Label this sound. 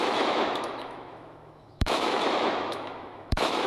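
pistol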